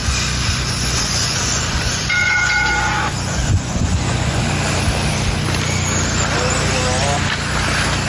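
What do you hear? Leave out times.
Radio-controlled cars racing on a dirt oval, their motors running as they circle, over voices in the background.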